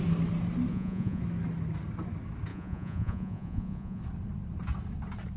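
A vehicle's engine running with a steady low hum that fades away over the seconds, as if it is moving off, with a few faint clicks.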